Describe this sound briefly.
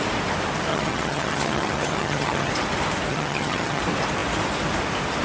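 Steady rain falling, with scattered sharp drops ticking through it.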